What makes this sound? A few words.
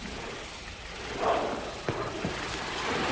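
breathing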